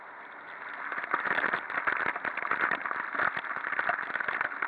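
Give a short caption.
Heavy rain pattering on a camera mounted on a moving scooter: a dense crackle of drop impacts over a hiss.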